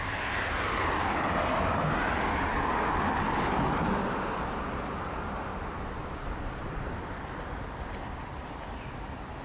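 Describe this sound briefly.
Road traffic: a vehicle passes by.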